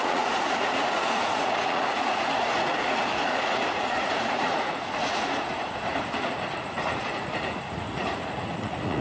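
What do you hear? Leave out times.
E353 series limited express train running past the platform at close range.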